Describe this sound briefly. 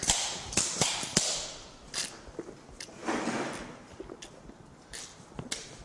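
Several aluminium beer cans being shotgunned at once.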